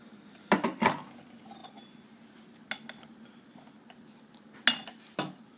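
A porcelain gaiwan lid clinking against its bowl as it is set on to cover the tea for its first steep. There are two sharp clinks about a second in, a faint one near the middle, and two more near the end.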